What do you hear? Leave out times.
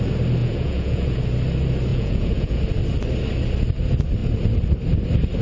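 Toyota Hilux engine running at low revs as the 4WD crawls up a rutted, rocky off-road track, a steady low rumble that rises and falls a little with the throttle.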